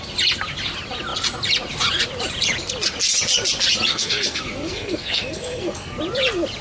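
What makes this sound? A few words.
pigeon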